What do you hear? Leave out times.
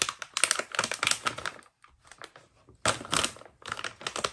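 Plastic toy packaging crinkling and crackling in irregular bursts and clicks as a plastic pouch is opened and a clear plastic capsule is handled.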